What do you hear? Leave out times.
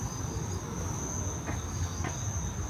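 A steady, high-pitched insect trill over a faint low rumble.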